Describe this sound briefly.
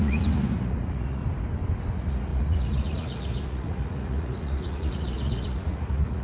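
A small bird calling: a few quick rising chirps.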